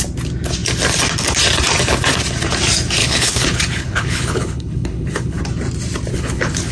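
Paper banknotes rustling and crinkling as a stack of bills is handled and sorted by hand, in irregular crisp rustles, over a steady low hum.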